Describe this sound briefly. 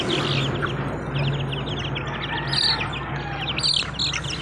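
Chicks peeping rapidly and near-continuously, with occasional clucks from adult chickens.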